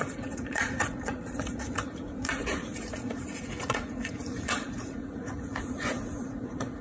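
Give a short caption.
Irregular plastic clicks and taps as the housing parts of an aerobic septic air pump are handled and pressed into place by hand.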